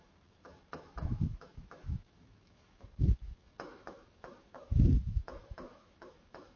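Pen strokes tapping and knocking on an interactive whiteboard screen as handwriting is written: scattered soft ticks and a few short dull knocks with quiet gaps between them.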